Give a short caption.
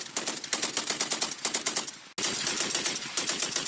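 Water-cooled 1918 Vickers Mk I machine gun in .303 British firing long full-auto bursts at a steady, rapid rate.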